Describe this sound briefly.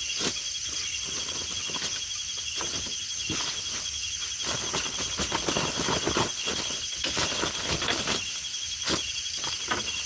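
Steady chorus of insects singing in several high, even bands, with scattered sharp clicks and knocks throughout.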